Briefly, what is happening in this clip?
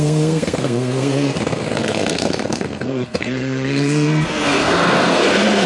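Rally cars with turbocharged four-cylinder engines driven flat out on a gravel stage, one after another. Each engine climbs in pitch and drops again through quick gear changes, over the noise of tyres on loose gravel.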